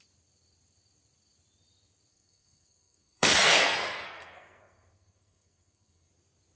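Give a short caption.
High Standard Longhorn Convertible revolver firing .22 Magnum rounds.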